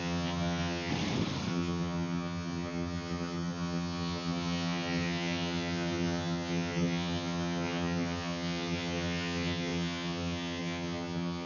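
A road vehicle on the move: a steady low engine rumble under heavy wind noise buffeting the microphone.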